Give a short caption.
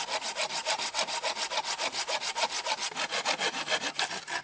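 Folding pruning saw cutting through a dead branch in two bouts of quick back-and-forth strokes.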